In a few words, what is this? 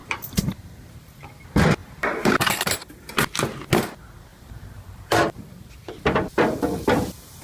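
grill lid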